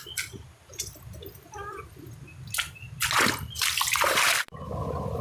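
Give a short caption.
Footsteps scuffing and splashing along a wet, water-covered path.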